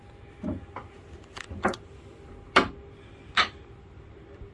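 A handful of irregular sharp knocks and clicks, about five in four seconds, over a faint steady hum: someone moving about a yacht's wooden cabin, footsteps on the wooden sole and knocks against the joinery.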